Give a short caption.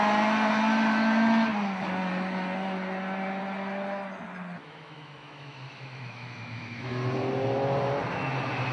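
Two rally cars driving past at speed on a gravel stage, one after the other.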